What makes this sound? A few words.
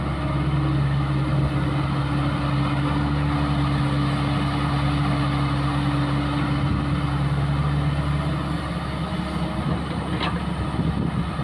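excavator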